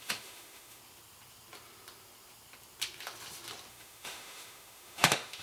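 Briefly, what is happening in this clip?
Packing tape on a large cardboard box being slit with a blade and peeled away.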